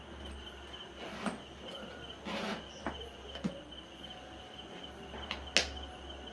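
Hands handling a leather office bag: the brass snap button on a front pocket flap clicks open and shut, amid light rustling and a few taps, the sharpest click about five and a half seconds in. A steady high trill and a low hum run underneath.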